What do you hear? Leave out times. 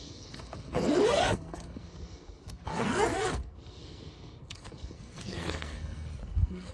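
Tent door zipper being pulled open in about five short rasping strokes, with pauses between them.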